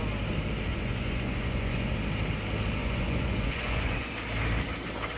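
A boat's engine running steadily, a low continuous drone under the passing water.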